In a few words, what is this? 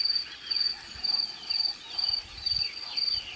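cricket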